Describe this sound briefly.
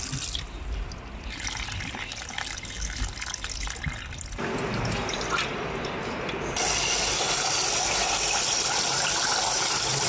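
Water sounds of rice being washed in a stainless steel pot: rinse water poured out and rice swished by hand in water.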